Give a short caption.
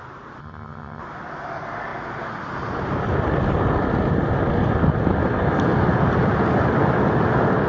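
Vehicle driving along a road.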